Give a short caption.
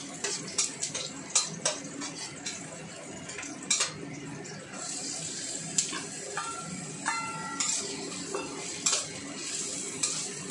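A metal spatula scraping and clanking against a steel wok in irregular strokes during stir-frying, over a steady hiss of food frying.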